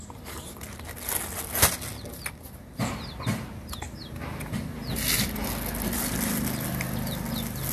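Chickens clucking, with repeated short chirps of small birds, from about halfway through. A sharp knock comes about one and a half seconds in, then a couple of thumps a second later.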